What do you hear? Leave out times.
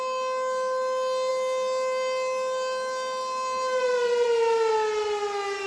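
American Signal Corporation T-128 rotating outdoor warning siren sounding a steady single-tone alert, its loudness swelling and fading as the horn turns.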